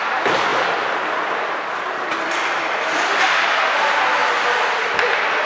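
Ice hockey in play: a steady, noisy wash of skates on the ice and voices in the rink. Two sharp knocks of stick or puck come near the end.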